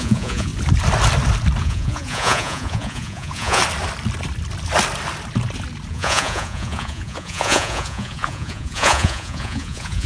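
Water splashing as a shallow muddy pool is bailed out with plastic buckets: a splash of scooped and thrown water about every second and a quarter, over a low rumble.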